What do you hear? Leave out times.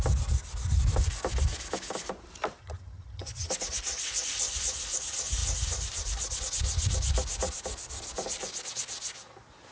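Nylon brush scrubbing a plastic car trim panel and its rubber seal with soapy water, in repeated back-and-forth strokes with a few short pauses.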